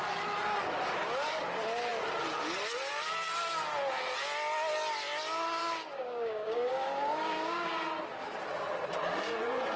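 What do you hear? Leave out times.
A drift car's engine revving up and down hard through a long run of slides, over the continuous squeal and scrub of tyres skidding sideways.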